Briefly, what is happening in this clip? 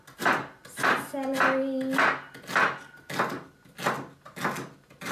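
Chef's knife chopping celery on a chopping board.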